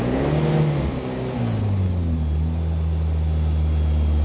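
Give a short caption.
Off-road 4x4's engine straining under load while being pulled out on a recovery strap.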